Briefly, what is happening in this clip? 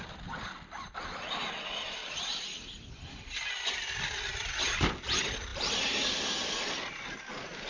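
A Losi 5ive-B 1/5-scale RC buggy's 1100kv brushless motor, run by a Castle XLX2 controller, whining up and down as it speeds up and slows, with its tyres on sand and gravel.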